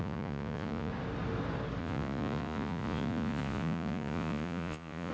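Steady vehicle noise with a low hum, dropping out briefly twice near the end.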